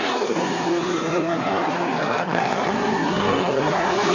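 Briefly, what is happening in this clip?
Several street stock race cars running at racing speed around the track. Their engines overlap, each rising and falling in pitch as it goes by.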